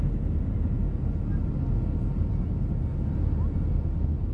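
Steady low rumble of an Airbus A320-200's engines and rushing airflow, heard inside the cabin over the wing on approach with flaps extended.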